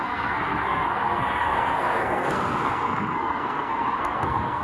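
ET22 electric freight locomotive hauling a container train past at low speed: a steady rushing rumble of the locomotive and its rolling wagons.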